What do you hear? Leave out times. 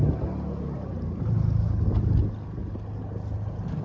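Fishing boat's engine running steadily, its low drone swelling and easing, with wind on the microphone and a few light knocks.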